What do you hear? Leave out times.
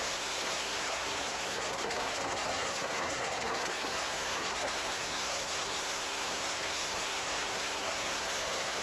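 Jet ski running fast, its engine almost buried under a loud rush of wind on the microphone.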